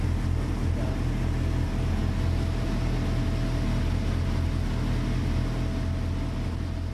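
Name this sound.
race car engine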